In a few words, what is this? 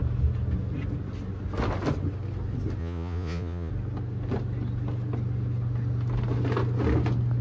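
ventilation fan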